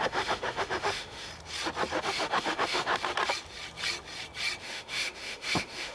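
Hand saw cutting through a log in quick, even back-and-forth strokes, about six a second, pausing briefly twice before the strokes resume.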